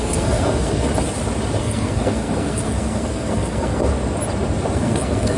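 Steady low rumble of a Toyota pickup truck's engine and tyres, heard from inside the cab as it crawls down a steep mountain road in first gear. A few faint ticks and rattles sound over the rumble.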